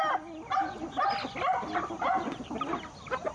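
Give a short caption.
A flock of free-range chickens clucking and calling without pause, many short calls overlapping, with roosters crowing among them.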